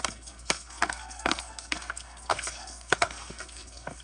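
A metal fork clicking and scraping against a plastic tub while a wet mix of vinegar-dressed tuna and vegetables is tossed by hand, in a run of irregular sharp clicks.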